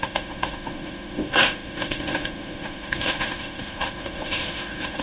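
Fingers working at the cardboard box of an eyeshadow palette to get it open: a run of small, light clicks and scratches, with one sharper click about a second in.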